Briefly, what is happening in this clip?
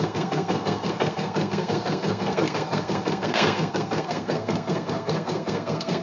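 CNY E900 computerized embroidery machine stitching a design: fast, even needle strokes over a steady hum that steps in pitch now and then.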